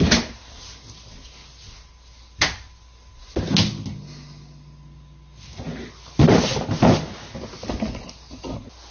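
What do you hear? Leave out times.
Scattered knocks, clicks and rustles of someone moving about with a cardboard shoe box: footsteps, handling the box and setting things down, with a few sharper knocks like a door or cupboard.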